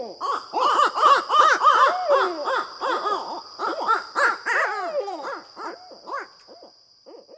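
Barred owls calling in a wild, rapid run of rising-and-falling hoots and cackles, their caterwauling chorus, dying away toward the end. A steady high-pitched tone hangs underneath.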